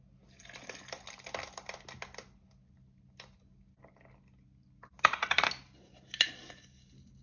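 Light clattering and clicking of small hard objects being handled, in two clusters, with the louder burst of clicks about five seconds in.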